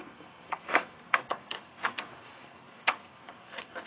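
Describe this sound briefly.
Irregular sharp metallic clicks and taps of hand tools and a radiator hose spring clamp being worked down in a cramped engine bay, while a lower radiator hose is taken off.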